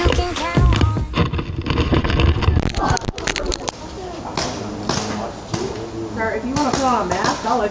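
Scattered sharp clicks and knocks, with a quick cluster about two and a half seconds in, and indistinct voices of people talking in the background over the last couple of seconds.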